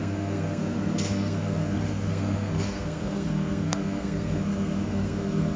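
Steady multi-tone hum of a supermarket's refrigerated display cases and ventilation, with three brief clicks about one, three and four seconds in.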